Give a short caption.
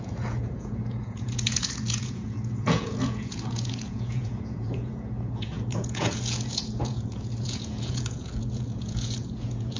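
Crisp dried seaweed sheets crackling and crunching in irregular bursts as they are handled and bitten, over a steady low hum.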